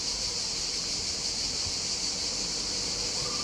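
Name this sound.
buzz; train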